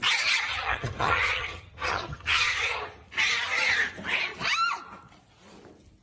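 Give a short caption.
Cats hissing and yowling at each other in a standoff: a run of short, sharp hisses broken by a few falling yowls.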